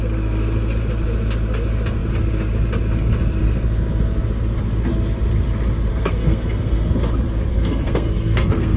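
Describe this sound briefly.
JCB 3DX backhoe loader at work: its diesel engine runs steadily, its note rising in spells as the backhoe works. The bucket digs into dry soil with scraping and knocking as clods break and fall.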